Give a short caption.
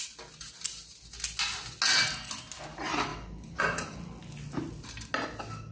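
Steel spoon scraping and clinking against a steel pan and plate as cooked semolina is scooped out and spread.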